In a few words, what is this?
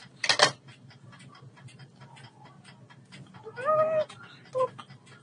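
pet animal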